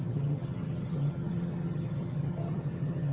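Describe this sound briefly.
Steady low indoor hum, even throughout, with a few faint ticks.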